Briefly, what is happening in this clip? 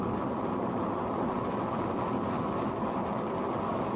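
Steady rushing rumble of air streaming over an RC sailplane and its onboard camera in gliding flight, unchanging throughout.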